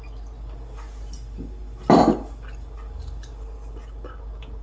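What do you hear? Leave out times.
Glass soju bottle handled and poured into a small glass: a few sharp clicks and knocks of glass, a faint trickle of pouring.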